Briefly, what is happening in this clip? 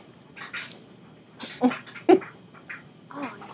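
Two women giggling under their breath: scattered short, breathy laughs.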